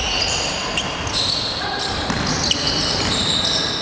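Indoor basketball play: sneakers squeaking on the gym floor in many short high-pitched squeaks, a ball bouncing, and voices echoing in the hall.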